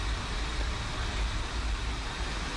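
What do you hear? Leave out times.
Cabin noise of a Boeing 757-200 taxiing after landing: a loud, steady low rumble from the aircraft rolling with its two Rolls-Royce RB211-535E4 engines running.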